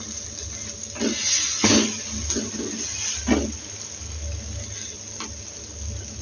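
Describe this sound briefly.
Spatula tapping and scraping against a flat griddle (tawa) as an omelette fries: scattered sharp clicks and knocks.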